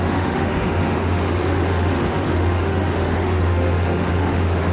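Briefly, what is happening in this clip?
Steady drone of a truck's engine and road noise heard from inside the cab while cruising at highway speed, with a strong low hum underneath.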